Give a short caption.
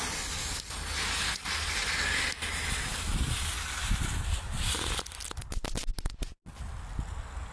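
Fireworks going off.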